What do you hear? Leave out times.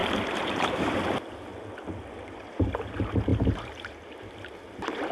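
Sea kayak paddling: paddle blades splashing and water sloshing around the hull, a dense hiss with scattered small splashes.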